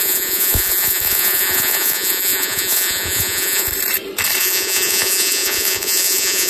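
Flux-core wire welding arc from a Bestarc MIG145 welder, crackling and spattering steadily with a brief break near the middle, then cutting off near the end. A steady low hum runs underneath.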